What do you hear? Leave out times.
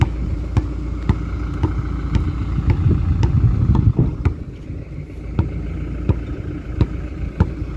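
Car driving, with a steady rumble of engine and road noise and frequent sharp clicks and knocks over it.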